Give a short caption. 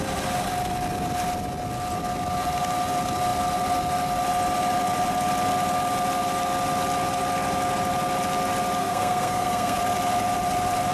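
Electric-powered CEC 6x16 wash plant running: its feeder, screens and conveyors give a steady mechanical noise with a high, steady whine.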